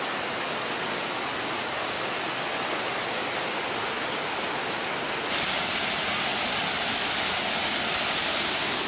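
Stream water rushing over a stone weir, a steady splashing rush. About five and a half seconds in it jumps louder and brighter as a small waterfall pouring into a pool comes close.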